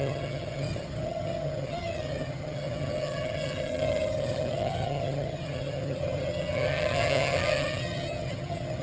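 Traxxas QR-1 quadcopter's small electric motors and propellers whining in flight, the pitch wavering up and down as the throttle changes. The whine gets louder about six and a half seconds in.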